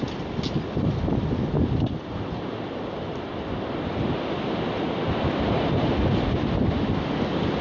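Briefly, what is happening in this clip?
Strong gusting wind buffeting the microphone in irregular surges, over the steady noise of an Antonov An-124's four turbofan engines as it lands.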